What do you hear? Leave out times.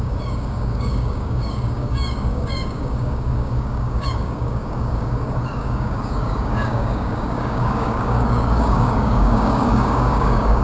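A bird calling.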